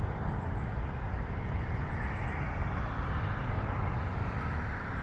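Steady outdoor noise of road traffic with wind on the microphone; no distinct sound of the approaching train stands out.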